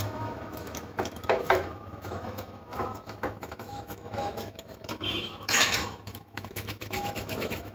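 Hand-handling sounds as fingers press and smooth a flour-dough seal around the lid of a tender coconut: scattered soft rustles and small clicks, with a steady low hum underneath.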